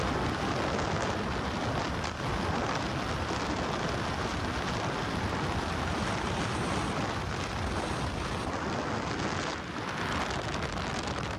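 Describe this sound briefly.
HTM performance boat on a high-speed run with its freshly re-jetted and tuned engine.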